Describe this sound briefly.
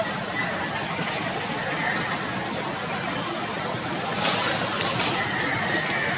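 Steady high-pitched insect chorus.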